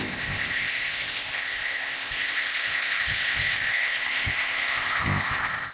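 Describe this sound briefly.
5-inch gauge GWR 61XX live steam locomotive running on a ground-level track: a steady steam hiss with a thin high tone, and a low rumble that swells several times as the engine and its riding car pass close.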